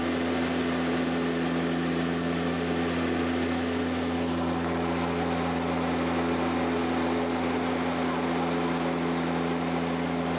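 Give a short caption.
Steady drone of a DHC-6 Twin Otter seaplane's turboprop engine and propeller in flight, heard from inside the cabin.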